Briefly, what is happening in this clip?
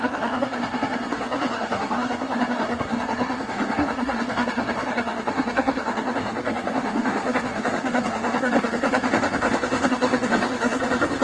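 Southern Railway Schools-class 4-4-0 No. 30925, a three-cylinder steam locomotive, working a passenger train under steam. The sound of its exhaust and running gear grows steadily louder as it approaches.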